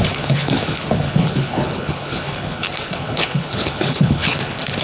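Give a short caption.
Puppies playing at close range: their paws and claws scrabble and pat on a blanket and dog bed in an irregular run of clicks and taps.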